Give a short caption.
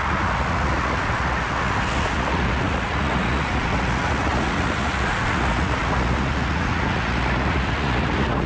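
Steady rumble of a moving car's road and wind noise, with wind buffeting the microphone.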